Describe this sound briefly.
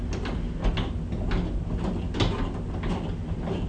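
Hand screwdriver tightening the mounting screws of an interior door knob, making small metallic clicks and scrapes as the tool turns and the knob hardware shifts.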